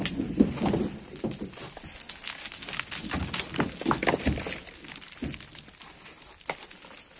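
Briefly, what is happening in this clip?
Scattered thuds and scrapes of a long pole prying at a loose soil cliff face.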